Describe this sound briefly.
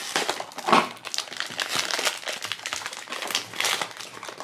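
Silver foil blind-box bag crinkling as it is slid out of its cardboard box and handled.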